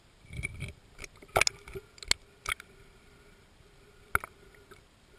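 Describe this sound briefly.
Sharp clicks and knocks heard underwater against a faint steady hiss.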